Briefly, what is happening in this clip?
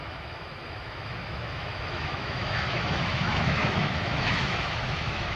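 Cessna Citation CJ4 (525C) business jet's twin turbofans at takeoff power.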